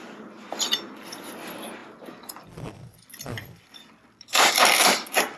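A large kitchen knife cutting a crisp tortilla chip on a stainless steel worktop: faint rustles and taps of the gloved hand and blade, then, about four seconds in, a loud burst of crunching and cracking as the blade presses down and breaks the chip, with the blade knocking on the steel.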